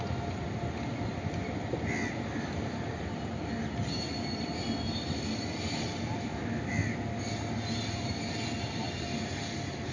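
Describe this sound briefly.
WAG-9 electric locomotive running slowly on the track, a steady rumble with a thin steady whine and some wheel squeal, fading slightly as it moves away. A bird calls several times, briefly each time.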